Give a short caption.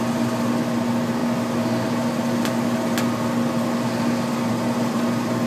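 Geothermal heat pump running under refrigerant charge.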